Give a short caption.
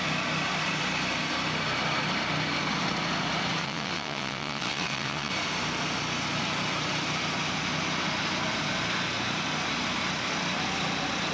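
Steady running of small gasoline engines, among them the engine of a portable bandsaw sawmill.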